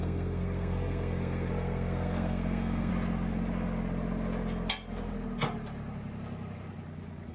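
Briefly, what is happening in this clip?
An engine running steadily throughout.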